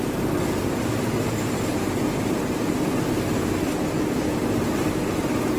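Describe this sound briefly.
Cotton processing machine running steadily: its rotating drum and electric motor give a loud, even mechanical drone with a low hum.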